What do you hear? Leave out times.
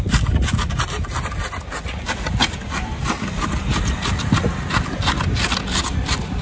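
Wooden rammer being worked into wet concrete packed between the steel ring moulds: gritty scraping and knocking in quick, irregular strokes, over a steady low rumble.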